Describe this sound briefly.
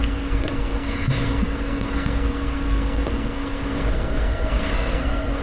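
A few sparse, sharp clicks from a computer keyboard and mouse while code is edited.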